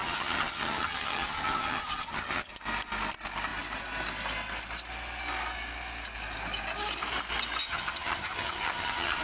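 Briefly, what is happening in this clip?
Small crawler bulldozer's diesel engine running under load as the machine pushes soil and rock, with its tracks clattering. A wavering high whine comes and goes over it several times.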